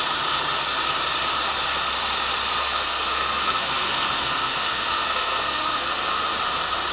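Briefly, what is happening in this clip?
JR West KiHa 47 diesel railcar idling at the platform: a steady low engine hum under an even hiss.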